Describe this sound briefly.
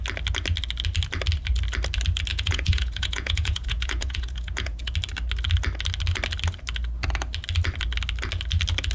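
Continuous fast typing on a Keycult No.1/60 custom 60% mechanical keyboard with an aluminium plate, Krytox-lubed NovelKeys Cream linear switches and GMK Striker keycaps. A dense run of key strokes.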